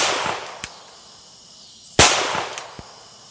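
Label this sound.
revolver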